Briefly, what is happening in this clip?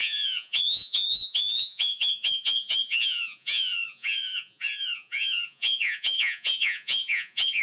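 Orange-headed thrush singing.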